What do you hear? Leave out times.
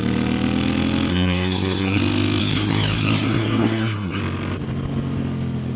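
Moto Guzzi V7's air-cooled transverse V-twin under way at track speed, its pitch climbing under acceleration and falling back several times.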